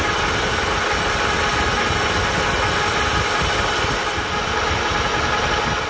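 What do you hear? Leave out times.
Metal lathe running under power while a carbide insert tool takes a facing cut across a large spinning metal disc.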